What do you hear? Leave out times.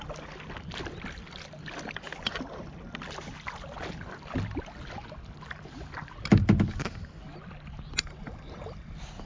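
Kayak paddle strokes splashing and dripping in the river, with water lapping against the plastic hull; irregular splashes.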